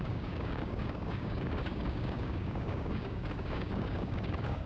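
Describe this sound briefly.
Steady, loud wind buffeting the microphone, a continuous low rumble with hiss above it and no distinct events.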